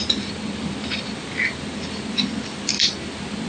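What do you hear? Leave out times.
Scissors snipping at a tape-sealed paper envelope: a few faint, sharp clicks and snips spaced irregularly, with quiet between them.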